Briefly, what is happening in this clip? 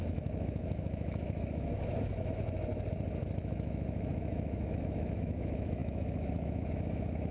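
Harley-Davidson V-twin engine of a chopper trike running steadily while it rides at low speed.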